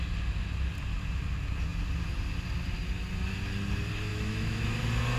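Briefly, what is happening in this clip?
Suzuki GSX-R 1000's inline-four engine heard from the rider's seat.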